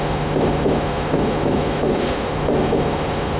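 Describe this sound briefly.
Stylus writing on an interactive display screen.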